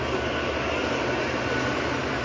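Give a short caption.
An XCMG motor grader's diesel engine running steadily.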